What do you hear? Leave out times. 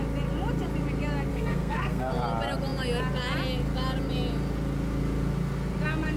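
People talking in Spanish over a steady low machine hum that runs without a break.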